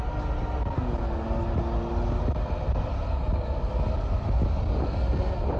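Volvo L90H wheel loader's diesel engine running as the machine moves, a steady heavy rumble, with a few held tones from the machine for about a second and a half near the start.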